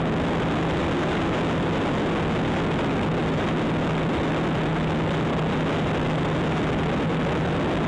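Loud rushing wind on the microphone of a camera mounted on a Calypso RC glider in flight, with a steady low hum that stops just before the end.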